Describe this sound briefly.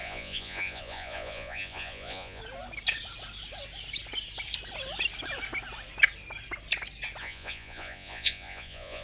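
Birds chirping throughout, with many sharp taps of golden pheasants pecking close by.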